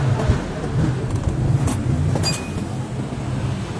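A few sharp metal clinks from parts and tools being handled. The loudest comes about two and a half seconds in and rings briefly, over a steady low hum.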